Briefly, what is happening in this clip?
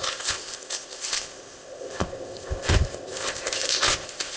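Pink glossy slime being squeezed, pressed and stretched by hand, giving irregular sticky clicks and crackling pops.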